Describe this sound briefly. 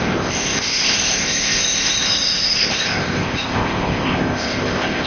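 Freight cars of a Union Pacific mixed manifest train rolling past at about 28 mph, a steady heavy rumble of wheels on rail.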